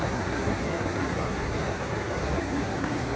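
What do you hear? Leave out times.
River water rushing steadily over the stepped drops of a riverbed: a constant, even rush of flowing water.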